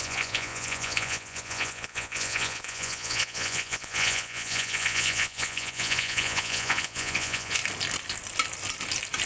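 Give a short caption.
Spices frying in hot oil in a kadhai: curry leaves, green chillies, mustard seeds and ginger sizzling steadily, with many sharp crackles, as a spatula stirs them.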